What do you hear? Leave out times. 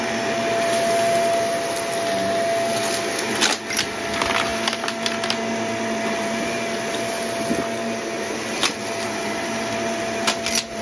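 Shark upright vacuum cleaner running steadily with a constant motor whine as it sucks up scattered pink and purple debris from carpet.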